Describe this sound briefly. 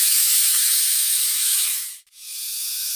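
Snake hissing.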